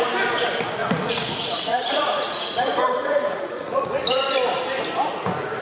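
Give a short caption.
Basketball being dribbled on a hardwood gym floor, with repeated sharp bounces, amid short pitched squeaks of sneakers and players' and spectators' voices, all echoing in a large gymnasium.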